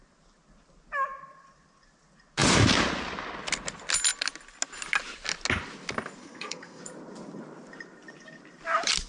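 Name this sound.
gunshot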